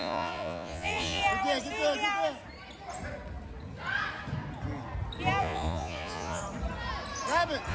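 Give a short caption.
Basketball game sounds in a large gym: a ball bouncing on the hardwood court among spectators' and players' voices and shouts.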